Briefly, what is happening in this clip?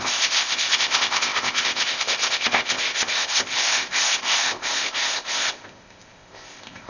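80-grit sanding sponge rubbed in quick back-and-forth strokes over a plastic interior trim piece from a GM G-body car, sanding down spots of deteriorated, sun-faded plastic.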